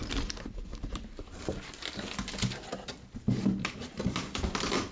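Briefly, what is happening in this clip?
Cardboard shipping box and its paper packing being handled: irregular crinkling and rustling, with a few soft knocks.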